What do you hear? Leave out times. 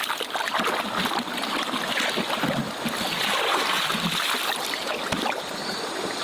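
Shallow stream running steadily over stones, with irregular splashing as a woven bamboo basket is worked through the water and hands reach in among the freshwater mussels.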